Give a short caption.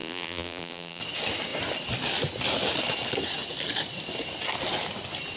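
Footsteps through forest undergrowth at night, with twigs and leaves crackling underfoot.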